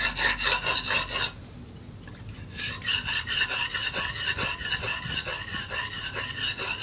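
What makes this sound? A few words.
whetstone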